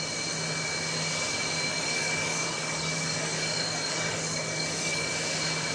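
Sukhoi Su-30 fighter's jet engines running steadily: a loud, even rush of noise with a high, steady whine over a low hum.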